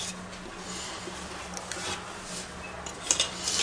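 Wooden rolling pin rolling out dough on a floured wooden board: soft, faint rubbing, with a few light clicks of the pin a little after two and a half seconds in. A low steady hum runs underneath.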